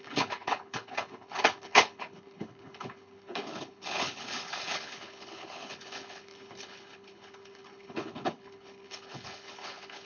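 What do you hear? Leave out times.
Kitchen clatter at the stove: a run of sharp clicks and knocks from utensils and cookware.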